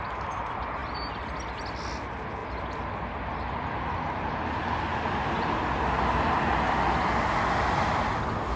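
Steady outdoor background noise: an even rushing hiss that swells slightly about halfway through.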